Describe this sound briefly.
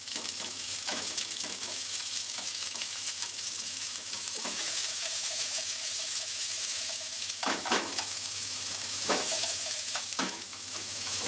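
Sliced onions sizzling as they fry in a non-stick frying pan, with a steady hiss and frequent scrapes and taps of a wooden spatula stirring them against the pan.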